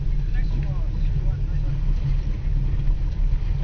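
Steady low rumble on a small boat at sea, with faint, indistinct voices of the anglers over it.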